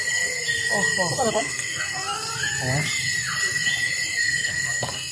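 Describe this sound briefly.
Night insects chirring steadily throughout.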